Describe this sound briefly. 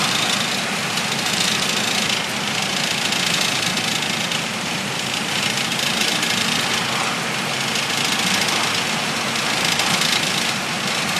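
Routemaster double-decker bus under way at a steady speed, heard from the upper deck: its diesel engine drones evenly beneath the body noise and the rush of road and wind.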